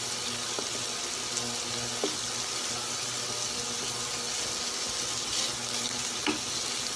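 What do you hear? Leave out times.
Shrimp sizzling in hot oil in a nonstick wok, a steady frying hiss, as a wooden spatula stirs them, with a couple of sharp spatula taps against the pan.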